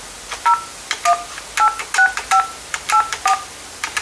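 Panasonic KX-NT553 IP desk phone keypad being dialled: about ten digits keyed in quickly, each press giving a key click and a short two-tone DTMF beep from the phone, a few presses a second at an uneven pace.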